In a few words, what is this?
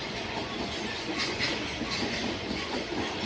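freight train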